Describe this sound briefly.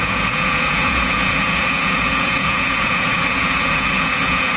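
Turbine engine of a CompARF Flash RC jet running steadily in flight, mixed with air rushing past a camera mounted under the fuselage. The steady sound holds at one level throughout.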